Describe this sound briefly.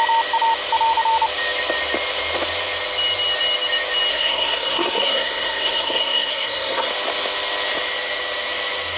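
Pixie 2 QRP transceiver receiving Morse code (CW) on the 30 m band through a small speaker. Keyed beeping tones at a few different pitches sound over a steady hiss of band noise.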